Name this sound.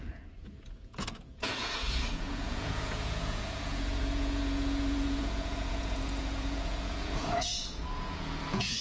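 car engine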